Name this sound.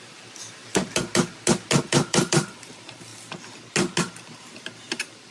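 knocking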